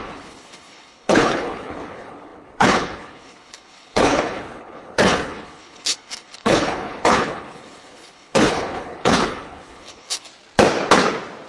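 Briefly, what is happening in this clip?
Weco Stormy Flash 30 mm consumer firework battery firing shot after shot.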